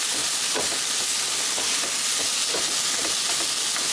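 Ground beef and chopped onion sizzling steadily in a frying pan on a camp stove, with a spatula stirring and scraping against the pan several times.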